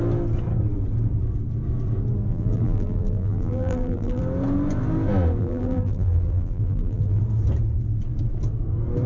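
Audi B9 RS4's tuned twin-turbo V6 heard from inside the cabin while driven hard, its note rising and falling with throttle over a steady low road rumble, with a quick upward sweep about five and a half seconds in.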